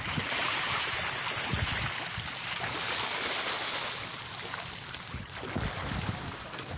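Water washing around a floating fish cage with wind buffeting the microphone, and a louder hissing spatter swelling and fading about two and a half to four and a half seconds in as a scoop of feed pellets is thrown onto the water and fish splash up to take it.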